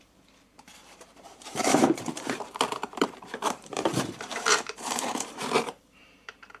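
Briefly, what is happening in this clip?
Socket ratchet clicking as the bolts on a lawn tractor's transaxle case are run down and tightened with a 10 mm socket.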